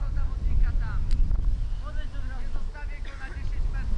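Wind buffeting the microphone in a steady low rumble, with faint shouts and calls from players on a football pitch.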